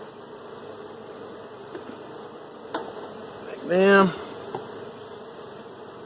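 Honeybees buzzing in a steady hum around an open Langstroth hive, with two sharp clicks of a hive tool scraping the bee-covered wooden inner cover, a little before and after the middle.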